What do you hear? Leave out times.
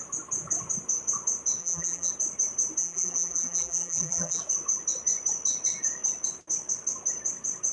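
Cricket chirping: a high trill of rapid, even pulses.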